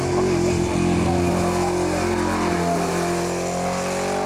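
Engine of an open-cockpit historic sports-racing car pulling hard as it climbs past, its note rising slowly in the last second or two, with tyres hissing on the soaked road.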